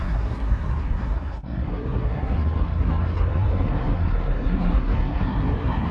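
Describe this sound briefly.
Outdoor city ambience recorded on the move.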